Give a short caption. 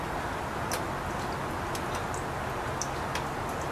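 Steady rain, an even hiss.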